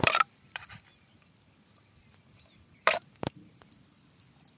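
An insect chirping in a regular series of short high chirps, about every two-thirds of a second. A few sharp clicks of a metal tool prying at the tight plastic cap of a small bottle cut in, the loudest near the start and about three seconds in.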